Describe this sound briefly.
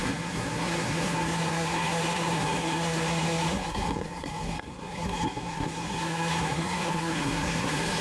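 Tow boat's engine running steadily at speed, a constant drone under the hiss of wind and water spray, with wind buffeting the microphone.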